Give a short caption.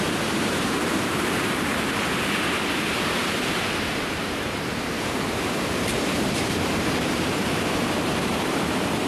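Ocean surf breaking on a beach: a steady rush of water with three louder wave crashes rising and falling slowly.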